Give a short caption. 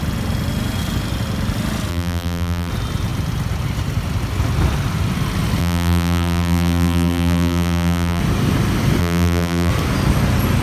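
Motorcycle engine running steadily while riding slowly in traffic, with other vehicles' engines around.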